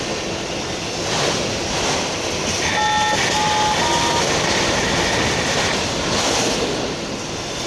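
Autorack freight train rolling past close by: a steady rush of steel wheels on the rails, rising and falling gently, with a few short high-pitched wheel squeals a little before halfway through.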